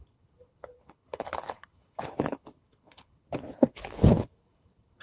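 Crunching, four times in a row, each about half a second long.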